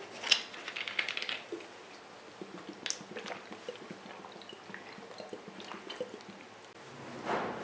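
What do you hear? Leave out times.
Scattered small clicks and knocks.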